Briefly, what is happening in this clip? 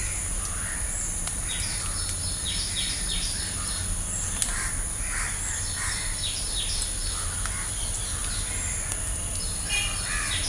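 Birds calling, crows cawing among them, in many short separate calls over a steady high-pitched ring and a low rumble.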